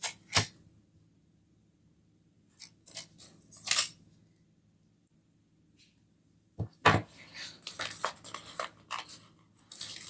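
Paper sticker sheets being handled: short, crisp rustles and clicks, a few near the start, a cluster around four seconds in, then a denser run through the last few seconds. A faint steady low hum lies underneath.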